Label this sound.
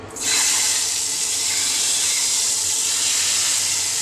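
sizzling oil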